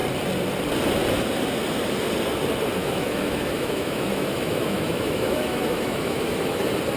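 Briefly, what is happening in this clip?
Steady rushing of a rocky river's rapids, an even hiss of flowing water with no break.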